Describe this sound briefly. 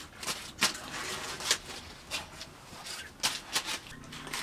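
Irregular sharp crackles and clicks from a wood fire burning in a clay stove.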